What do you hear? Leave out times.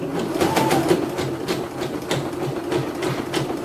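CNY E960 computerised embroidery machine stitching at a steady, fast needle rate, a continuous even mechanical running sound.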